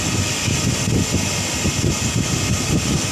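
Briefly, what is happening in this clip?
Turn-mill CNC lathe turning a spinning workpiece under coolant spray: steady machine running with a constant hiss and whine.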